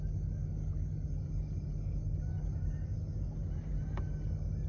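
Small river boat's engine running steadily as a low rumble, with one sharp click about four seconds in.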